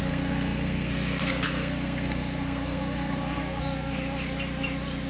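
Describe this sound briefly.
An insect, like a fly, buzzing steadily and faintly close by.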